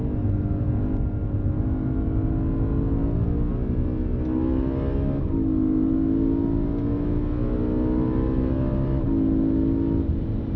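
BMW M3 E92's V8, heard from inside the cabin, pulling hard on track: its pitch climbs under acceleration and drops suddenly about halfway through and again near the end, as at upshifts, over heavy tyre and road rumble.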